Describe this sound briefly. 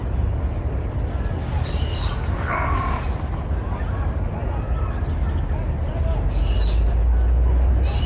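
Japanese tit (Parus minor) giving short high calls scattered through the tree canopy.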